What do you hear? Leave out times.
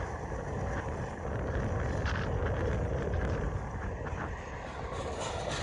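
Approaching Canadian National freight train.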